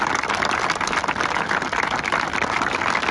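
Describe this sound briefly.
A large crowd clapping hands together in sustained, dense applause.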